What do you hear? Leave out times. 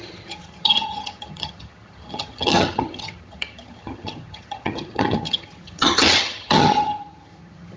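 Metal clinks and clacks of snap ring pliers and a steel snap ring against the aluminium overdrive extension housing of a 47/48RE transmission as the snap ring is worked into its groove. There are a handful of separate sharp clacks, some with a brief metallic ring.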